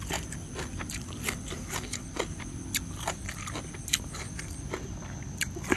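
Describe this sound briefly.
Close-up eating sounds: a person biting and chewing crunchy food, with sharp crunches at irregular intervals.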